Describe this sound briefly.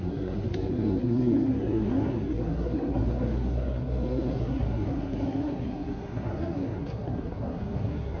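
Road traffic at a roundabout: car engines running close by in a slow queue.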